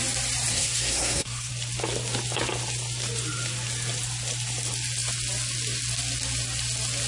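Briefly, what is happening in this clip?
Hot dogs sizzling in oil in a nonstick frying pan, with a spatula pushing them around the pan.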